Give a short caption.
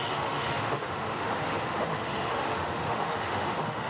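KiHa 40 diesel railcar running, heard through an open window: steady running noise with wheels clicking over rail joints. It is loud, with a heavy rumble, while the train crosses a river bridge.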